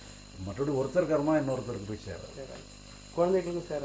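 Insects chirping faintly in the background, short high chirps repeating irregularly a couple of times a second, under a man's speaking voice.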